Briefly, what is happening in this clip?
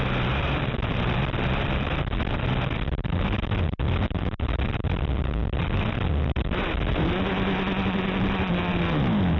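Motocross bike engine heard from an onboard camera, loud and distorted, with wind rushing over the microphone; the engine note climbs and drops in steps as the throttle opens and closes.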